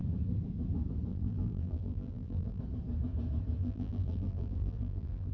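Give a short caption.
Narrow-gauge steam locomotive Ogwen approaching along the 2 ft gauge line, heard as a steady low rumble.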